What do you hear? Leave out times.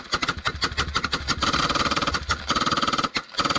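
A few regular knocks.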